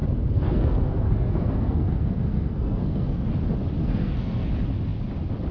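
Wind buffeting the microphone in a steady low rumble, with ocean surf washing underneath.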